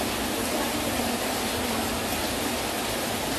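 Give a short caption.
Heavy rain pouring down: a loud, steady hiss.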